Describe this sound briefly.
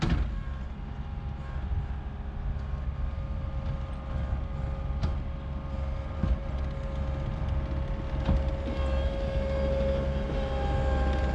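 ASV RT40 compact track loader's diesel engine running steadily with a constant whine while the machine pushes dirt with its bucket.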